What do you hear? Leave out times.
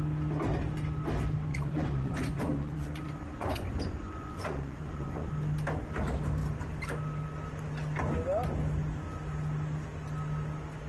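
A diesel road tractor idling steadily while the trailer's metal tarp-crank arm is worked, giving repeated clanks and rattles of metal on metal as the tarp is rolled over the load.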